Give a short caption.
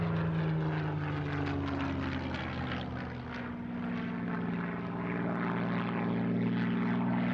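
Supermarine Spitfire Mk XVI's Packard Merlin V12 engine running as the fighter flies overhead.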